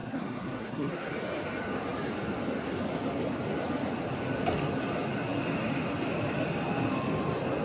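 Steady, loud rumbling noise of aircraft and ground equipment running on an airport apron beside a jet bridge, with a thin high whine over it.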